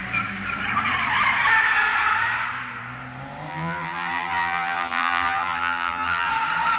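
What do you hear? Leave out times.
Toyota Chaser JZX100 drifting: a continuous tyre screech under wheelspin.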